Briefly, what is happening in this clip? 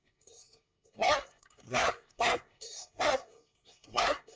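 A corgi barking in short single barks, about fourteen in all at uneven intervals.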